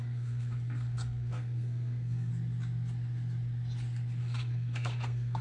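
Light handling sounds of a large spiral-bound cardstock coloring book: a sharp tap just after the start, then a few faint rustles and ticks as hands touch and leave the page, over a steady low hum.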